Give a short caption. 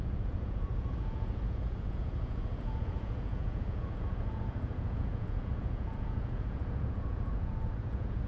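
Riding a Yamaha NMAX scooter: a steady rush of wind and road noise over the scooter's single-cylinder engine.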